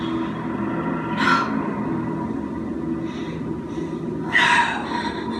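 A person's breathing: two sharp, breathy gasps, one about one and a half seconds in and a louder one near the end, over a low steady hum, heard through a television's speaker.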